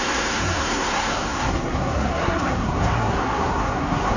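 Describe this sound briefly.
In-car sound of a BMW M240i race car's turbocharged straight-six under hard acceleration.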